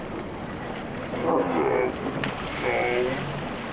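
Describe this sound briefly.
Steady rushing wind and water noise on a boat at sea, with wind buffeting the microphone.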